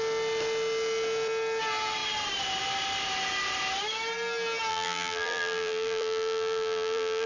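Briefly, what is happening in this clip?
DeWalt DW611 compact router running at speed in a router table with a steady high whine.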